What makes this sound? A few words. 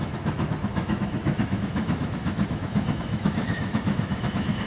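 steam locomotive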